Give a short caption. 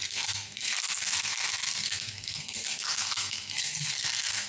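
Disposable plastic gloves crinkling and rustling as hands squeeze and roll small pieces of seaweed-wrapped rice kimbap.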